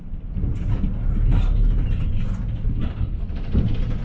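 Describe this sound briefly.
Inside a city bus under way: steady low engine and road rumble that swells and eases.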